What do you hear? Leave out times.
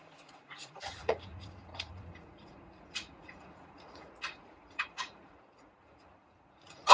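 Scattered clicks and knocks of hand tools and metal parts being handled while a bolt is worked into place on a power steering line fitting.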